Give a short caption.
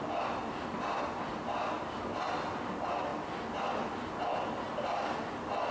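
A person blowing up a large latex balloon by mouth.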